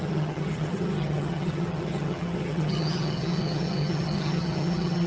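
Steady low hum, with a high, wavering whine joining about two and a half seconds in.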